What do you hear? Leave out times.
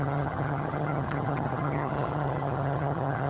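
A large flock of Canada geese honking continuously, with many birds calling over one another.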